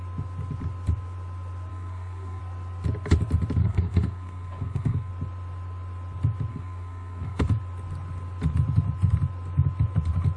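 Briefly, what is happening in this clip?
Computer keyboard keys being typed in short bursts of clicks, over a steady low electrical hum with two faint steady high tones.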